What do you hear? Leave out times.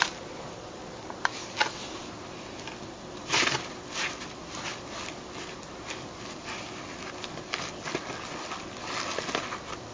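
Cardboard shoe box and the tissue paper inside it rustling and scratching as a Bengal cat shifts and paws about in it: scattered light clicks and rustles.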